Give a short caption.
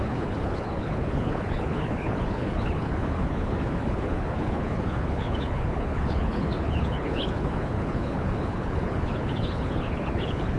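A steady hiss of noise.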